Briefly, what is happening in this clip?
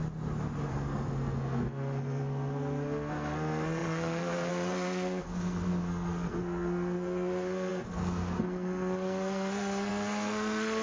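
Turbocharged 13B twin-rotor engine of a Mazda RX7 FC3S heard from inside the cabin under hard acceleration on track. The note climbs slowly in pitch and drops sharply several times as the gears change.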